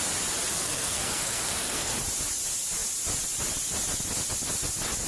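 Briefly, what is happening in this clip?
Compressed air hissing loudly from an air hose worked inside the steel rim of a giant off-road tyre.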